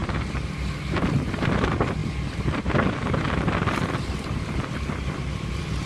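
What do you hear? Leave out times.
A boat's engine rumbling steadily while under way, with wind gusting across the microphone and water washing past the hull.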